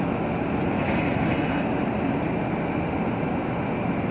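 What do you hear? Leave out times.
Cabin noise aboard a VDL Citea LLE city bus under way: its natural-gas Cummins ISB6.7 engine running with a steady low hum under road and tyre noise.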